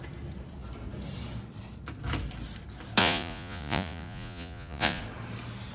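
Keys jangling and an apartment door's lock and latch clicking as the door is unlocked and pushed open, with sharp clicks about three, four and five seconds in.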